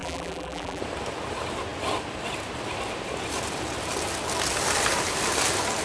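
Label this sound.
RC car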